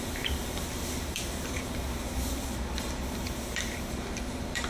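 Metal spades chopping and scraping ice cream on the chilled stone slab of an ice cream counter, with several sharp clicks as a blade strikes the stone.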